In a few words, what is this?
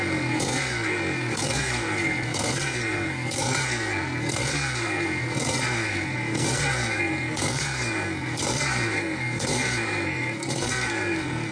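motorcycle engine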